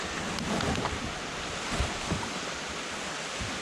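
Surf washing onto the beach with wind buffeting the microphone, a steady rushing noise; a few short low thumps and a quick cluster of clicks about a second in.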